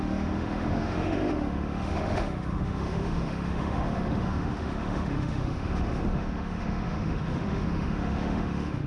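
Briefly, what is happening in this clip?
Off-road vehicle's engine running while being ridden, its pitch rising and falling with the throttle.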